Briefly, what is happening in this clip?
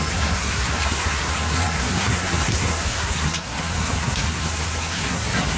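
Auto-rickshaw riding through traffic in heavy rain: a steady low engine rumble under an even hiss of rain and wet road, with a few faint clicks.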